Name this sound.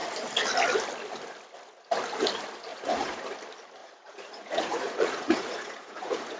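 water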